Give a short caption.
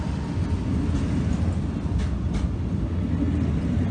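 Renfe Cercanías electric commuter train running past close by.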